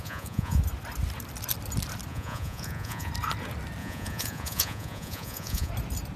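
Footsteps on grass with rubbing and bumping from handling the phone, and a faint thin whine about two and a half seconds in and again near the end.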